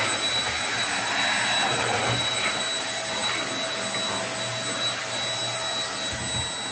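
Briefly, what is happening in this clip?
Red-and-white corded stick vacuum cleaner running, heard faintly as a steady high whine over a soft hiss.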